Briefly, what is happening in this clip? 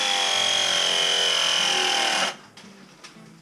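Cordless power tool working on copper water-heater piping.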